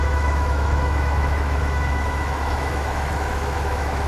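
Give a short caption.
Truck crane's diesel engine running under load while lifting and swinging a precast concrete slab.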